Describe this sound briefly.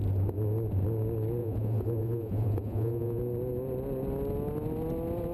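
Mazda MX-5 Miata's four-cylinder engine on an autocross run.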